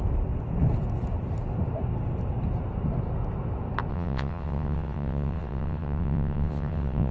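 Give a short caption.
Train running along the line, heard from inside the carriage: a steady rumble of wheels on rails, with a few sharp clicks.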